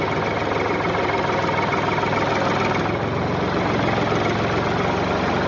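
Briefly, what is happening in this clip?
Tractor engine running steadily, a dense clattering rumble at an even level.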